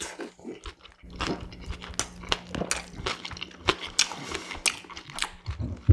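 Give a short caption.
Close-miked chewing of a big mouthful of rice with pork, young-radish (yeolmu) kimchi and green chili, full of quick wet clicks and crunches.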